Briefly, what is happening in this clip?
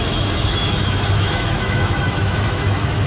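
Steady low mechanical drone with a hiss over it, unchanging throughout.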